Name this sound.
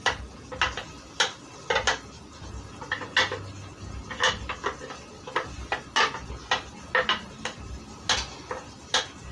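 frying pot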